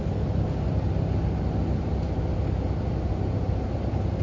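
Steady low drone of a vehicle engine idling amid street traffic, even and unbroken.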